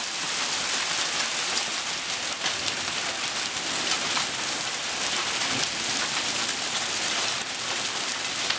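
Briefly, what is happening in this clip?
Hailstorm: hail and rain coming down hard on a wooden deck and railing, a dense, steady clatter of countless small impacts.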